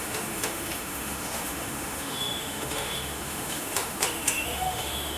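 Bedmi pooris deep-frying in hot oil in a kadai, a steady sizzle. A few light clicks come from the wire frying spoon as it lifts them out, near the start and again about three and a half seconds in.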